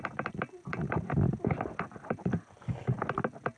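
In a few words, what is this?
clicking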